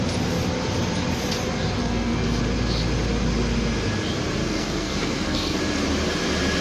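Interior noise of a Nova LFS low-floor city bus on the move: engine and road rumble under a steady hiss. The deep low rumble eases off about three and a half seconds in as the bus slows into the terminal.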